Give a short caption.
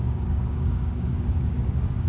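Fans of a large multi-fan air-cooled condenser running: a steady low motor hum with a rush of moving air.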